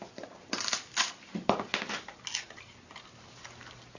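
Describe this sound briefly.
A beagle chewing a crunchy yellow treat: a run of irregular crunches and bites.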